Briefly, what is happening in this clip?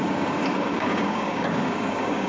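Hammer striking a punch held on a small steel piece on an anvil: one ringing blow.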